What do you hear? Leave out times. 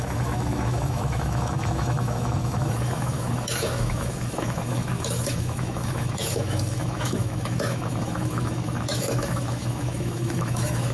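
Chicken and potato stew bubbling in a pan on the stove, with a steady low hum underneath and about ten sharp clinks of a utensil knocking against the pan as it is stirred.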